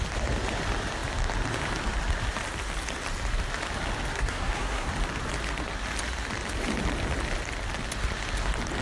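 Steady rain pattering on an umbrella held overhead, many small drops ticking over an even hiss, with a low rumble underneath.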